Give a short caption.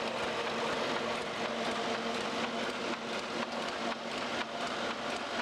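Ryobi 3302H two-colour sheetfed offset press running: a steady, loud mechanical whir with a constant hum underneath.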